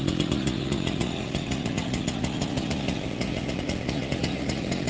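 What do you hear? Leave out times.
Engine running steadily throughout.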